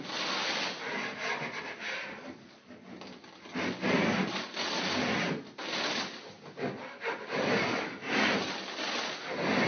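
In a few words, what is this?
ceiling scraper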